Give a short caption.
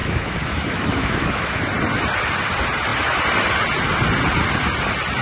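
Heavy rain pouring down in strong, gusting storm winds, which the speaker identifies as a microburst. Wind buffets the microphone in uneven low rumbles under a steady hiss of rain.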